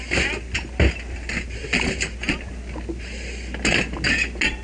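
Hand tool knocking against a window frame and glass in a string of sharp knocks and clinks, the loudest about a second in and a quick cluster near the end, with the hiss of breathing through an SCBA mask between them.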